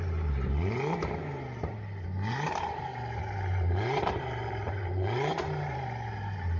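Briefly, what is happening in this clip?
Audi RS3's turbocharged 2.5-litre five-cylinder engine being revved repeatedly while the car stands still, about nine blips, each climbing and falling back, with the exhaust valves open.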